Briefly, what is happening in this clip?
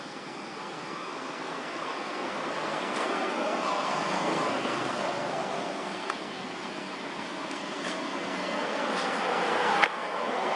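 A road vehicle passing.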